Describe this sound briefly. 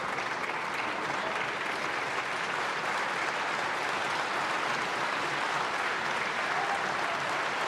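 Sustained applause from a chamber full of members of parliament clapping, steady and unbroken.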